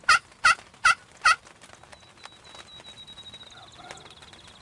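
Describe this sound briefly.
Two loud series of turkey yelps.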